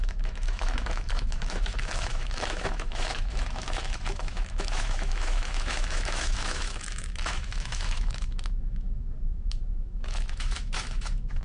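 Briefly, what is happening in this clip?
Thin plastic packaging being opened and handled.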